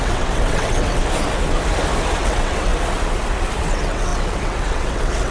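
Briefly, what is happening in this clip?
Outdoor ambience dominated by wind on the microphone: a steady low rumble with an even hiss over it, and faint scattered ticks.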